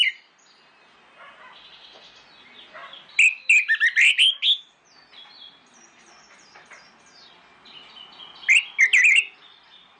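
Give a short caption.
Orange-headed thrush singing.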